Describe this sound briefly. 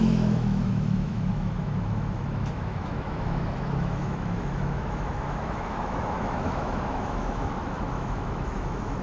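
City road traffic as a steady low rumble.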